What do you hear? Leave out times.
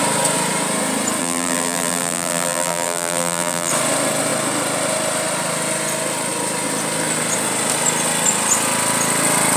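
John Deere riding lawn mower's engine running steadily under load as it tows a person on a rope through mud.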